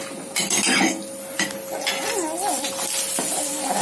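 A metal spoon clinking and scraping against a flat chapati pan as a chapati is turned, with a few sharp clicks about a second in, over faint sizzling of the cooking chapati.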